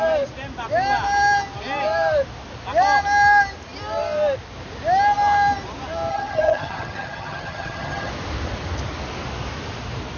Fishermen pushing boat in Sri Lankan beach
A small group of fishermen were pushing a boat into the sea from the Weligama beach in Sri Lanka. They were almost chanting in unison for mental coordination.
fishermen, field-recording, waves, weligama, sri-lanka, sea, indian-ocean, boat